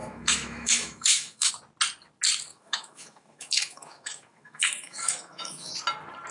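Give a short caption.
Wet hand-eating sounds: fingers squishing and mixing rice with lentil dal on a plate, alongside chewing and lip smacks, as a run of many short sharp squelches and clicks.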